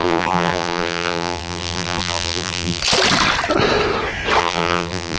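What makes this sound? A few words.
water splashing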